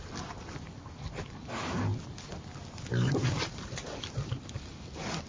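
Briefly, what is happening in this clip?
Pig eating: wet munching and crunching of chewed food.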